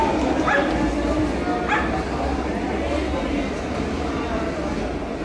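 Two short animal calls rising in pitch, about a second apart, over a steady low background hum.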